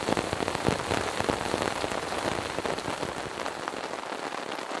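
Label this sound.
rain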